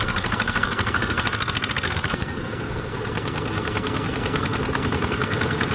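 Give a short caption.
Single-cylinder Kubota ZT155 diesel engine of a two-wheel walking tractor running hard, a fast steady chug, as it pulls a heavily loaded trailer through mud and straw.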